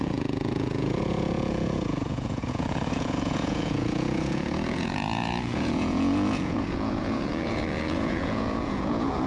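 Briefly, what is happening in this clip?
2019 Suzuki RM-Z450 dirt bike's single-cylinder four-stroke engine, fitted with a Yoshimura RS-12 full exhaust, running under way. The revs rise and fall over and over as the throttle is worked and the bike shifts gears.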